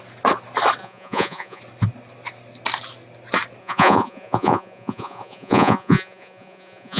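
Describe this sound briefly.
Clear cellophane shrink-wrap being crinkled and torn off sealed trading-card boxes, in irregular crackling bursts for most of the stretch.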